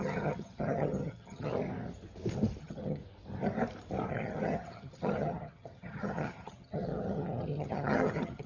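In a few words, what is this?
dog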